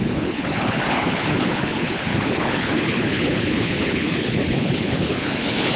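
Sea surf washing on a steep shingle beach, with wind buffeting the microphone in low rumbles.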